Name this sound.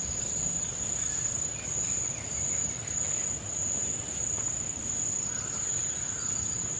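insects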